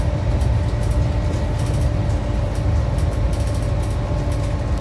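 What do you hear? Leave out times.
Cabin noise of a Scania K360EB4/Irizar i6 coach on the move: steady low engine and road rumble with a constant whine of several fixed tones.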